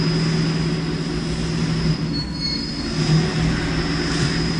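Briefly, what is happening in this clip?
A CNC milling machine's 1.5 kW high-speed spindle is cutting a metal block under coolant spray: a steady high whine over a low hum and rough cutting noise.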